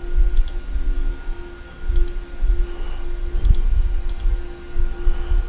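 Computer mouse clicking every second or so, over low desk thumps and a steady hum.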